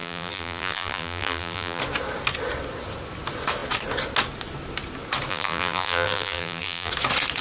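Crinkling packaging and a scatter of sharp small clicks and taps as an Apple Watch and its rubber sport band are taken out and unwrapped by hand. The clicks come more often in the second half.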